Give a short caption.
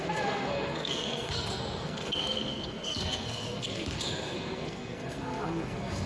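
A basketball bouncing on the court during a game.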